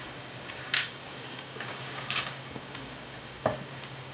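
A few soft clicks and taps from metal kitchen tongs as food is picked up, the last one a light knock of the tongs against a cast iron skillet.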